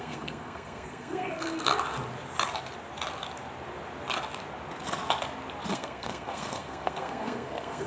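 Hard banslochan (tabasheer) pieces crunching and clicking close to the microphone: a run of irregular sharp cracks starting about two seconds in.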